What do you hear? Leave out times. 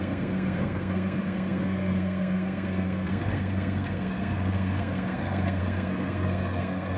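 Diesel engine of a crawler rice combine harvester running steadily under load with an even drone while it cuts and threshes rice.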